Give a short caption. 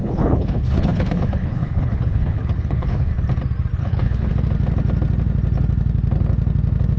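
Kawasaki Vulcan 900's V-twin engine running as the motorcycle cruises at low speed.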